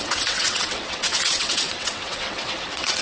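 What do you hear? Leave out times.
Small pink rat-poison granules being tapped out of a torn foil sachet, clicking irregularly as they drop onto a hard tabletop, with clusters of clicks now and then.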